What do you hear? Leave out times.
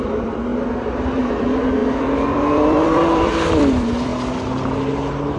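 Safety car's engine on a track-check lap, climbing slowly in pitch as it approaches.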